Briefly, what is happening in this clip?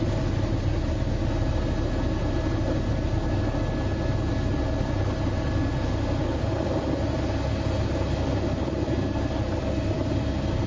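Helicopter rotor and engine noise: a steady low drone with a few faint, steady high whines above it.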